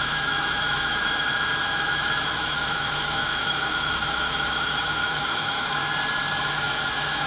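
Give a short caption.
Santoker Q5 coffee roaster running mid-roast: a steady mechanical whir with a constant high-pitched whine and a low hum underneath.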